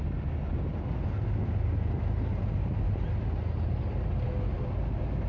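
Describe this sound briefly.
Steady low rumble of a sightseeing bus driving through city traffic, heard from its upper deck, with passing road traffic mixed in.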